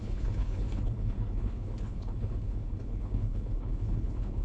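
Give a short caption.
Car's road noise heard from inside the cabin while driving slowly on a gravel track: a steady low rumble with the light crackle of loose gravel under the tyres.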